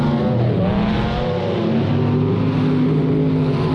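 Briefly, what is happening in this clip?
Engines of several rear-wheel-drive demolition derby cars running and revving together. Their pitch repeatedly rises and falls as the cars accelerate and back off across the dirt arena.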